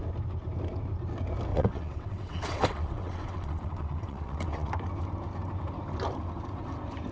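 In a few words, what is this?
outboard motor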